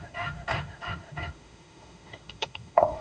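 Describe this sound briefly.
Chef's knife slicing a yellow ají pepper finely on a wooden cutting board.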